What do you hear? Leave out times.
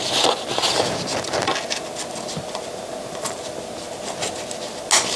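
Small scissors cutting a linen button free from its cardboard card.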